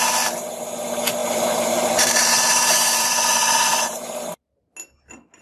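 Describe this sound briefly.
Bench-mounted power saw with a vertical blade cutting through a brass knife-handle scale: a loud, steady machine whine with cutting noise.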